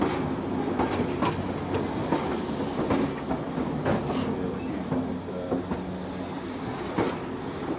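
Passenger coaches rolling past on the track, their wheels knocking over the rail joints about once a second, with a steady high hiss and rumble; a quick run of knocks near the end as the last coach goes by.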